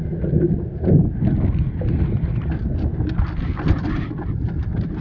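Steady low rumble of wind on the microphone, with a string of light knocks and clicks as the landing net and gear are moved about on a fibreglass boat deck.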